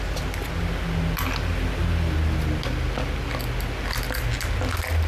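Ice cubes clicking against a metal cocktail shaker and a tall glass as the shaken iced coffee is poured out. The clicks are scattered, come thickest about four to five seconds in, and sit over a steady low hum.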